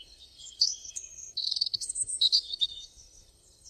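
Songbirds chirping and singing: a rapid string of high whistles, chirps and short trills, loudest in the middle and fading out near the end.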